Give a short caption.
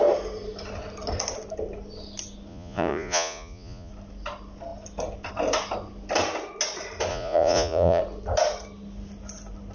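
Metal wire safety grille of an electric bug zapper rattling and clicking against its plastic housing as it is handled and unclipped, in a series of sharp, irregular clicks and clatters over a faint steady hum.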